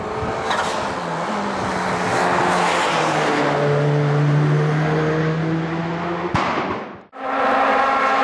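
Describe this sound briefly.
Hill-climb race cars accelerating hard up the course, engines revving high and rising and falling through gear changes, with sharp exhaust backfire bangs. Several separate passes, each cut off suddenly.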